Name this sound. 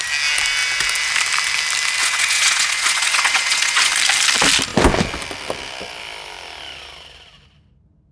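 power tool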